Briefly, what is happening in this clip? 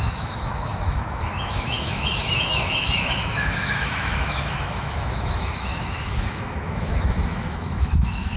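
Birds calling and chirping in repeated short note series, with domestic fowl such as chickens among them. Irregular low thumps and rumble run underneath.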